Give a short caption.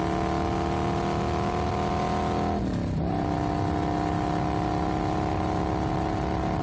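Motorcycle engine riding at low revs.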